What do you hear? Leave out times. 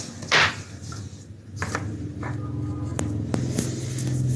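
Handling noise close to the microphone as a smartphone is adjusted in its tripod clamp holder.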